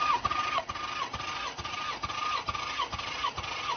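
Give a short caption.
Starter motor cranking a Nissan VG30DE V6 that has all its spark plugs out and the fuel pump disabled, so it spins over evenly with a rhythmic whine and never fires, as it is turned over for a compression test.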